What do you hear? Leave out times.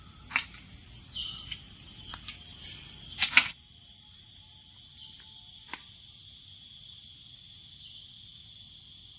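Tropical rainforest insect chorus: steady, high-pitched buzzing and shrilling at several pitches at once.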